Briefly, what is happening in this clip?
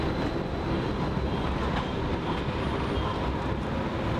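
Trams running on street track: steady rolling and rail noise from passing tramcars, including a modern yellow tram close by and the red four-axle heritage car 602 rebuilt from a 1925 Oerlikon series.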